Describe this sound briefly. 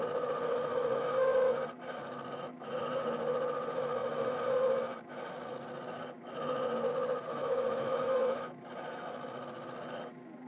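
Left-hand-flute end mill cutting the cast iron of a lathe tailstock housing in light passes at about 450 RPM, with a steady ringing tone from the cut.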